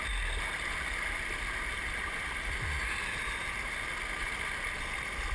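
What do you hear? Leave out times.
Steady noise of water around a kayak, with a few dull bumps and light splashing as a smallmouth bass is unhooked and held in the water.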